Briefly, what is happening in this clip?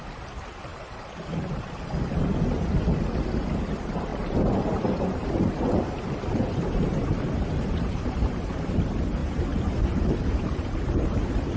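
Rain falling with thunder rumbling.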